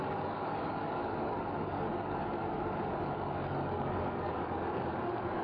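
Detroit Diesel Series 50 diesel engine of a 1997 Orion V transit bus running steadily. The bus has a slightly overblown turbocharger.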